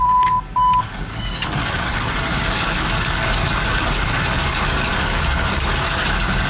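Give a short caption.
ATM keypad beeping as buttons are pressed, a series of short beeps at one pitch.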